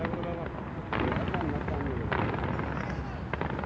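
Aerial fireworks going off in repeated bangs, a louder report about every second amid a crackle of smaller ones, over a steady low rumble.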